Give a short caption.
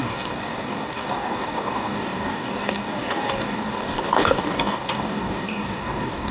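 Sharp knocks on wood.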